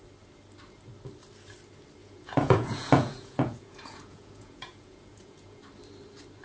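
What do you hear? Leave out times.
Raw whole chicken being handled and shifted about in a glass baking dish.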